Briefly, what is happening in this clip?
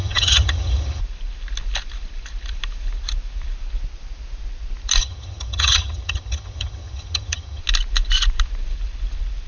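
Scattered clicks and light taps close to the microphone.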